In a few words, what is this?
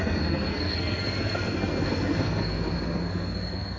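freight train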